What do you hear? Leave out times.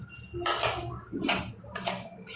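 A metal spoon stirring a thick mix of grated gooseberries and sugar in a stainless-steel bowl.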